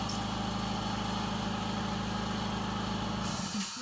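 Air compressor running with a steady hum, then cutting out about three and a half seconds in with a hiss of released air.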